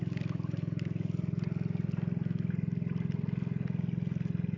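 Small engine running steadily at a constant speed, with a rapid, even pulse.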